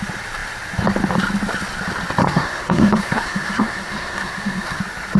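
Steady rush of flowing stream water, with a few irregular sharp knocks and splashes.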